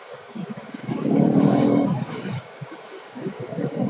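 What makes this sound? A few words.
RC car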